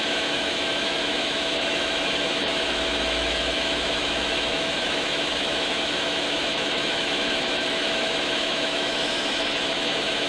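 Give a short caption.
12 V diesel air heater running, its fans giving a steady whir with a constant hum and whine over it, on a heater the owner suspects is faulty.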